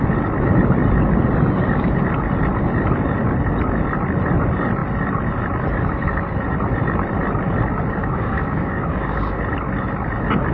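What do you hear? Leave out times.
Wind rushing over a handlebar-mounted camera's microphone while a bicycle rolls along pavement.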